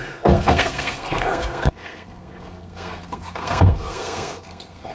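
A 2x6 board being handled and set into wooden floor framing: several wooden knocks and thumps with some scraping, the loudest about half a second in, a sharp knock near two seconds and another thump near four seconds.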